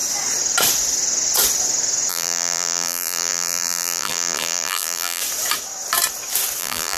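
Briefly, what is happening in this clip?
Steady high-pitched insect chorus, like crickets, with scattered sharp knocks and snaps throughout.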